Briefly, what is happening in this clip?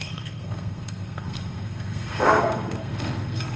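Metal spoon clinking and scraping against a ceramic plate as someone eats, with several sharp clinks.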